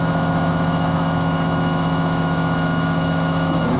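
MendelMax 1.5 3D printer's stepper motors humming faintly and steadily as the printer runs the skirt around the part, which primes the nozzle.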